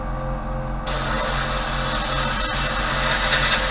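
Compressed-air spray gun hissing steadily as it sprays the underside of a car's floor panels, starting about a second in, over a steady machine hum.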